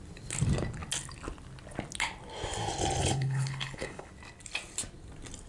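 Close-miked chewing and biting of sausage, with sharp mouth clicks and smacks throughout and a brief low hum about halfway.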